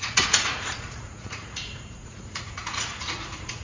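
Metal wire kennel gate and its latch rattling and clanking as it is handled, with a cluster of clicks about half a second in and more around three seconds.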